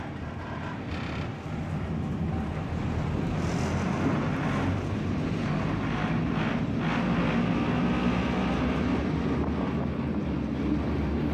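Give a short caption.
Rorschach-Heiden-Bahn train heard from inside its open coach: a loud, steady running rumble of wheels on rails with a low electric hum, and a few sharp knocks along the way.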